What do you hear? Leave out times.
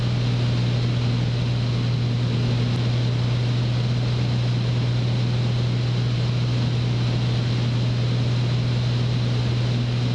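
Beechcraft Bonanza A36 in cruise flight: the piston engine and propeller make a loud, steady drone with a strong low hum and a faint high whine over it.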